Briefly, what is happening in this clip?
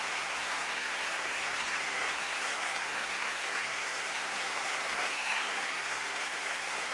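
A large theatre audience applauding steadily, many hands clapping at once, with a few faint voices calling out over it.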